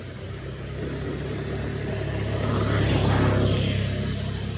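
A road vehicle passing by: its rushing noise swells to a peak about three seconds in, then fades away.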